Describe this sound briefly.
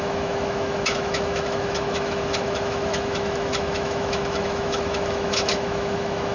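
Steady cockpit background of a Boeing 737 Classic flight simulator: a constant hum over an even rush of air noise. About half a dozen sharp, isolated clicks come through it from the pilots working switches and knobs on the panel.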